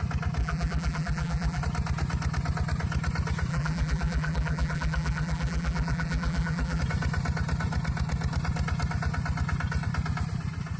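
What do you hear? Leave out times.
Single-cylinder diesel engine of a Kubota ZT155 two-wheel walking tractor running steadily under load while pulling a disc plow through dry soil.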